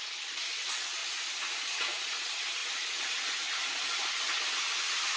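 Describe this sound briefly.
Fish steaks frying in hot oil in a frying pan, a steady sizzle with a few light clicks.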